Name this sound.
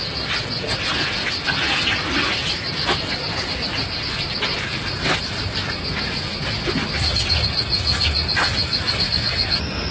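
insects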